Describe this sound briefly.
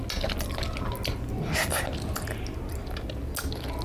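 A person eating fish curry and rice by hand, close up: chewing and crunching with many sharp, irregular mouth clicks and smacks.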